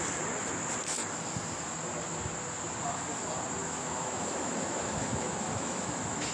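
A faint, steady, high-pitched whine that holds one pitch throughout, over a low hiss, with two light clicks in the first second or so.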